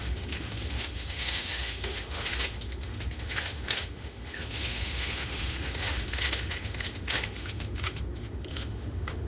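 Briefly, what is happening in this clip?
Wooden spoon stirring thick béchamel sauce in an aluminium pot, scraping the bottom and clicking and knocking against the sides.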